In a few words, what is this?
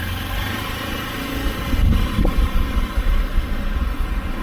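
vehicle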